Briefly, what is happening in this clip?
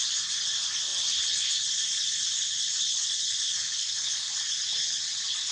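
Steady high-pitched drone of insects.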